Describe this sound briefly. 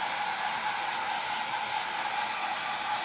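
Handheld hair dryer running steadily, a rush of air with a constant whine, blown over freshly applied chalk ink to dry it.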